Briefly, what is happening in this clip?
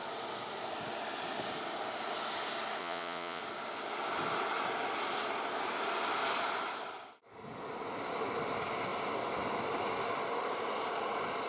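F/A-18F Super Hornet's twin General Electric F414 jet engines: a jet passing with its noise falling in pitch, settling into a steady rumble with a high turbine whine.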